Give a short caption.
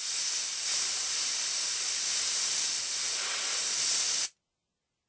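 Compressed air hissing from a blow nozzle aimed straight into the balls of a full ceramic ball bearing.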